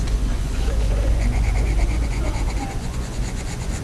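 Graphite pencil sketching on paper: faint, irregular scratching strokes over a low steady rumble.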